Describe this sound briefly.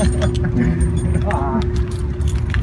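People's voices with no clear words, over a steady hum.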